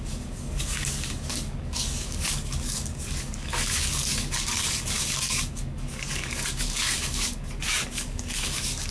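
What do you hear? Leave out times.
Close-up eating sounds of a crispy chicken burger: crunchy bites and chewing mixed with its paper wrapper crinkling, in clusters of crackling with quieter stretches between.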